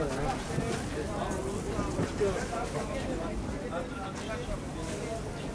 berlin, maybachufer: wochenmarkt - the city, the country & me: market day
windy spring day, a walk around the market
the city, the country & me: april 12, 2011